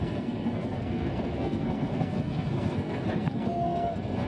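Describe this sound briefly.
Passenger train coach running at speed, its steel wheels clicking rhythmically over the rail joints under a steady rolling rumble.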